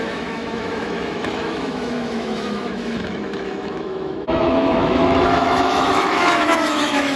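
Historic pre-1985 Formula 1 cars' racing engines, several overlapping engine notes at high revs as the field pulls away down the straight. About halfway through, the sound jumps louder and one engine's note falls in pitch as a car passes close by.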